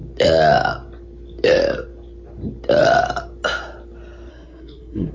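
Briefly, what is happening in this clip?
A woman burping on command: a string of separate deep burps.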